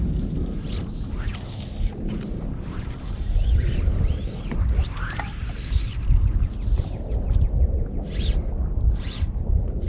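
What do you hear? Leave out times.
Wind buffeting the microphone on open water, a steady low rumble.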